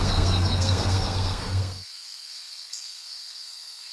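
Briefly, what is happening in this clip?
Outdoor nature ambience: birds chirping, including a trill of quick falling notes that speeds up, over a steady high whine.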